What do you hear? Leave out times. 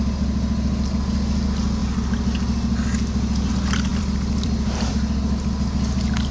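Drain jetter engine running steadily with a low drone, while water splashes and trickles as a hand works in a flooded drain channel.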